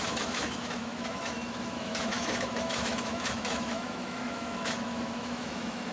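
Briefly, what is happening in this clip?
Diesel engine of a Harsco rail maintenance machine running steadily, with irregular metallic clanks and knocks from the machine's working gear on the track.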